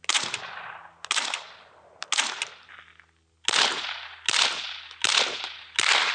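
Suppressed 9mm MP5 submachine guns fired as slow single shots about a second apart. First come the last three shots of an MP5SD with its integral suppressor, firing 115-grain supersonic rounds. After a short pause come five clearly louder shots with a longer echo from a standard MP5 with a B&T suppressor, firing 147-grain subsonic rounds.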